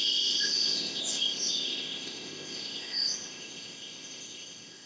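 Nature ambience of birds chirping and whistling over a steady background hiss, fading out gradually.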